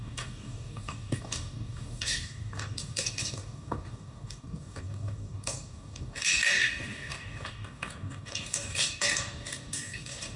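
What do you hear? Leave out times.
Close-up eating sounds: a metal spoon clinking and scraping in a bowl of thick, soft mixture, with chewing and mouth sounds in between.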